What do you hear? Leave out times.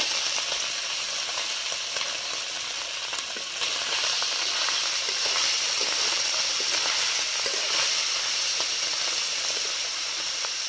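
Small river fish frying in hot oil in a wok.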